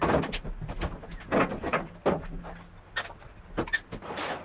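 Knocks and clatter of parts being handled, then a rusty tray being lifted out of the engine bed. About six sharp knocks come at irregular intervals.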